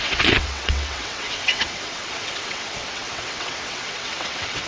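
Boots crunching in packed snow close by: two loud steps in the first half second, then a few faint clicks.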